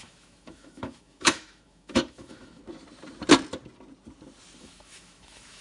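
Plastic knocks and clunks as the water tank of a Honeywell dehumidifier is pushed back into its slot, with four sharp knocks, the loudest about a second and a half and three and a half seconds in.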